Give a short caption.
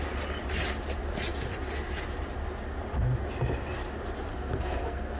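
A blue shop towel being unfolded and spread by hand on a wooden workbench: soft rustling and light handling noises.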